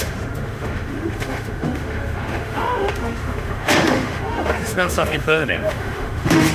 Les Andelys, France - Tourist going out
Recording of the american tourist of the Viking Kadlin boat, berthed like on the aerial view. They prepair a walk to the Château Gaillard, a famous old castle in Les Andelys (the name of this city is said Layz'Andlee). On the aerial view, I think the boat berthed is the Seine Princess, because of its colours.